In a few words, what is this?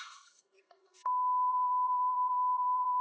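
test tone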